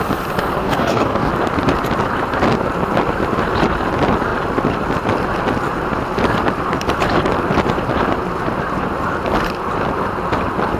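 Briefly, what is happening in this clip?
Steady rush of wind over the microphone of a camera carried on a road bike at race speed, with a few sharp clicks scattered through it.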